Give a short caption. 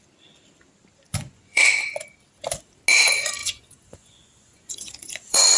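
Metal spoon clinking against the bowl and the stainless-steel mixer-grinder jar as watermelon pieces are scraped into the jar.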